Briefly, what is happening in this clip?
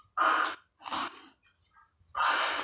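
A man breathing hard with each push-up rep during a long set: about seven short, noisy breaths, gasped in and blown out, with short pauses between them.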